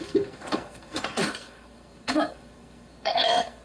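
A boy coughing and clearing his throat in short bursts while eating dry dog food, with crumbs still in his mouth; the loudest cough comes near the end.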